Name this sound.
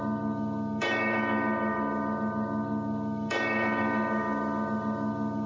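bell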